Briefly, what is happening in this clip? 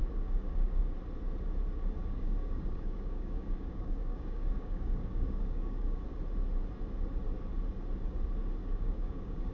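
Car driving, heard from inside the cabin: a steady road and engine rumble.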